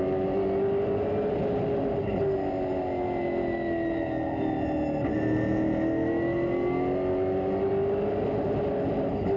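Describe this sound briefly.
A race car's V8 engine at racing speed, heard from inside the cockpit.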